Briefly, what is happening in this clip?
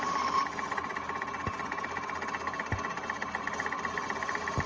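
Metal lathe running with its tool cutting in the bore of a truck axle flange, a steady, high whine of metal cutting with a rattling undertone.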